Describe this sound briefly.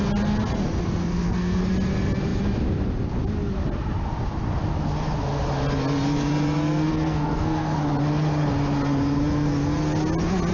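Rotax two-stroke kart engine heard onboard at race pace, its revs climbing slowly along each straight and falling away sharply when lifting for the corners, several times over.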